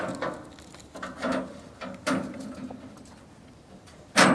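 A few light knocks and clatters of things being handled, with one sharper, louder knock near the end.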